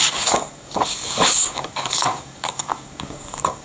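Pages of a thin softcover picture book being turned by hand: irregular paper rustling and crinkling, with a sharper crackle a little past two seconds in.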